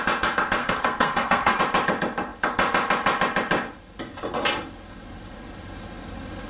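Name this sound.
cleaver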